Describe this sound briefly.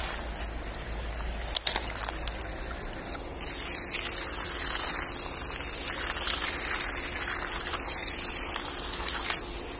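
Water gushing from a hose fed by a solar-powered dishwasher pump and splashing onto soil and plants.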